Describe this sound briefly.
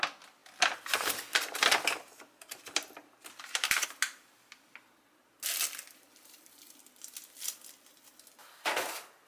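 Kitchen knife chopping a Korean green onion (daepa) on a cutting board.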